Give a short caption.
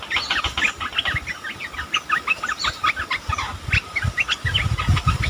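Olive-winged bulbuls calling: a continuous run of short, quick chirping notes over a steady thin high tone.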